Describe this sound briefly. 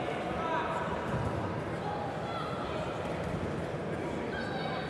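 Ringside crowd in a large hall: a steady murmur of voices with scattered shouts from spectators.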